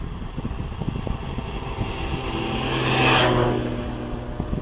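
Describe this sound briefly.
A motor vehicle drives past.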